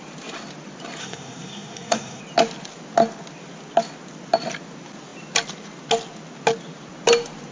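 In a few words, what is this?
axe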